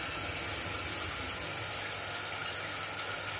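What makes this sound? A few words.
water tap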